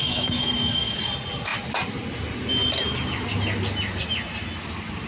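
Hammer knocking on metal while a truck gearbox is assembled: four sharp knocks, two of them close together about one and a half seconds in, some with a brief metallic ring. A steady low hum runs underneath.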